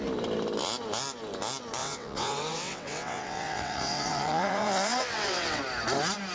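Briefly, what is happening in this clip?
Small two-stroke engine of a 1/5-scale HPI Baja RC truck revving up and down again and again as it is driven over dirt, the pitch rising and falling with each blip of throttle.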